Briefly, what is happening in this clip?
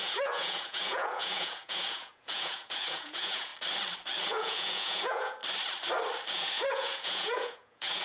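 Breville Control Grip immersion blender, set on speed 6 with its chopper bowl, pureeing peaches and chili peppers.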